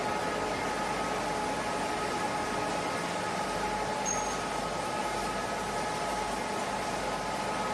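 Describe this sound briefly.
Wood pellet production line machinery running: a loud, steady mechanical din with a few constant whining tones over it.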